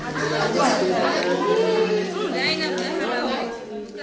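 Several women chatting over one another in a group over a shared meal, with a steady low hum underneath.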